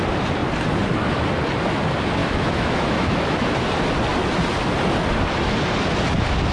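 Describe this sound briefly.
Whitewater rushing loudly around a kayak, picked up close by the paddler's point-of-view camera, with wind buffeting the microphone.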